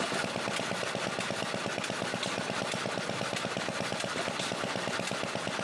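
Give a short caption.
Rider-Ericsson hot-air pumping engine running steadily, its mechanism and pump beating out a fast, even, unbroken rhythmic clatter.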